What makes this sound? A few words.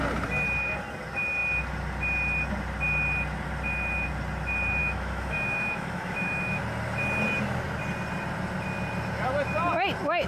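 backup alarm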